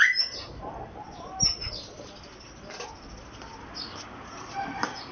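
Bird chirps: a sharp sweeping chirp about a quarter of a second in and a shorter high chirp near two seconds, with a few faint clicks in between.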